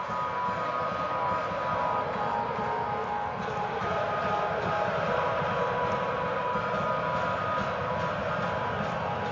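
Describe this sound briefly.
Football stadium crowd noise, a steady din from the stands.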